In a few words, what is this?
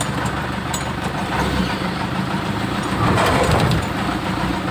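truck engine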